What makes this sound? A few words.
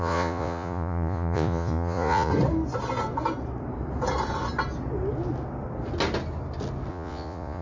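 straps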